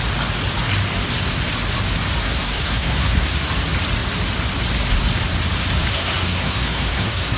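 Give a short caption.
Steady light rain falling on trees, grass and water: an even hiss with a low rumble underneath, no thunder.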